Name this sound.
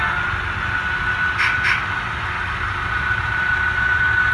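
model train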